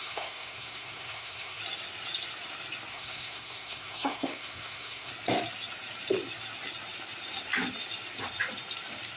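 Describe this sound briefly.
Cauliflower and spinach purée sizzling steadily in hot oil in a steel pan, with an occasional tap of a steel spatula.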